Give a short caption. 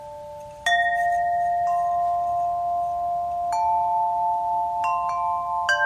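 Small chime bells ringing, several clear notes held and slowly fading.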